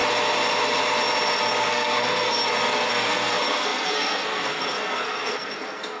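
Metal lathe running with its chuck spinning, a steady whirring gear-and-motor noise with a faint high whine. The low motor hum stops about three and a half seconds in and the noise then dies away gradually as the chuck coasts down.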